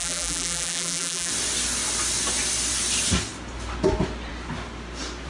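Kitchen sink tap running steadily while hands are washed, shut off about three seconds in, followed by a few light knocks.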